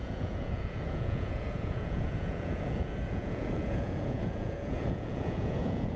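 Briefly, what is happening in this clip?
Honda CRF250L's single-cylinder engine running steadily as the motorcycle rides along a loose cinder dirt track, under heavy wind rumble on the helmet-mounted microphone.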